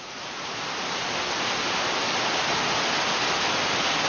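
Heavy downpour: a steady hiss of rain that fades in over the first second or so, then holds level.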